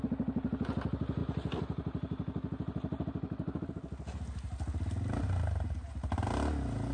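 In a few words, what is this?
motorcycle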